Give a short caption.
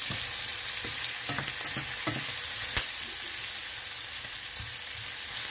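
Meat and onion rings sizzling steadily in a hot pan while being stirred with a wooden spatula.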